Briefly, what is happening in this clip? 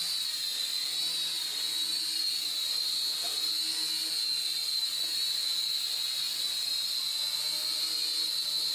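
Syma X5C quadcopter hovering, its four small coreless motors and propellers making a steady high whine that wavers slightly in pitch. A dog barks a handful of times in short single barks.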